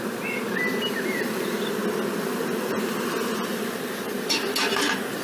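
Honeybees buzzing steadily around an open hive. About four and a half seconds in, a few brief sounds come from handling the bee smoker.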